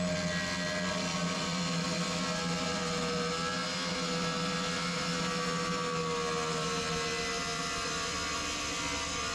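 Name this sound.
angle grinder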